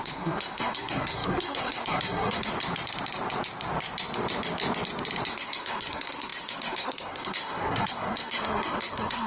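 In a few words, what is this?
rhythm bones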